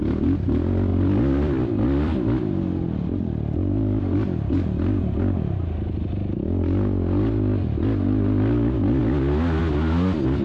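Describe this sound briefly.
Sport quad ATV engine revving up and down continuously as it is ridden hard over a rough dirt trail, its pitch rising and falling with the throttle, with occasional knocks and rattles from the machine.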